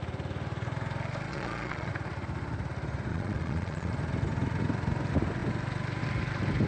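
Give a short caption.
Motorcycle engine coming in abruptly and running as the bike rides along.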